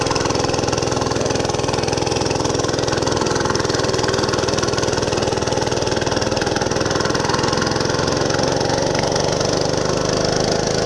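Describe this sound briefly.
Monster Moto 105 mini bike's single-cylinder four-stroke engine running steadily under throttle.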